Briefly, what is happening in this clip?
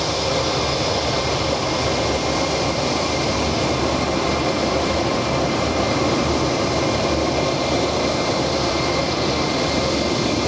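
Boeing 777-200ER jet engines during landing and rollout.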